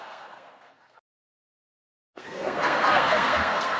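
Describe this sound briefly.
A short burst of laughter that fades away.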